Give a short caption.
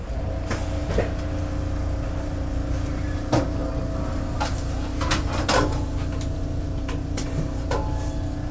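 Steady low drone and hum inside a stationary Market-Frankford Line subway car, from its ventilation and onboard equipment, with scattered sharp knocks and clicks.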